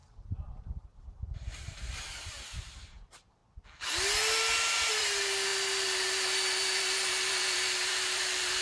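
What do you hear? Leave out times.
Corded electric drill boring a centre hole through a metal plate.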